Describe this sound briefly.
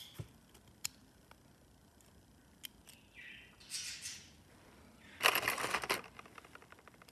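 Small metal clicks and scrapes from a hand-held steel trigger-and-sear assembly as it is handled and its parts are worked.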